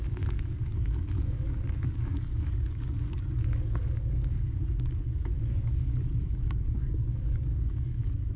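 Steady low rumble of a mountain bike being ridden along a dirt singletrack, the tyre and wind noise of the ride at the camera, with scattered light clicks and rattles.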